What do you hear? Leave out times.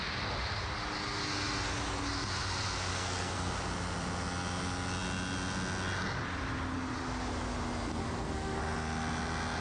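Kawasaki Ninja 300's parallel-twin engine running hard in sixth gear, heavily buffeted by wind rush on the onboard camera.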